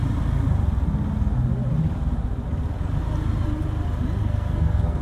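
Honda motorcycle engine running at low road speed as it is ridden, its pitch drifting up and down a little with the throttle.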